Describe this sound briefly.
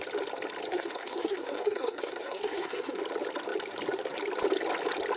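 Outdoor wall fountain running: water falling steadily from a spout into a small bowl and spilling in thin streams into the basin below.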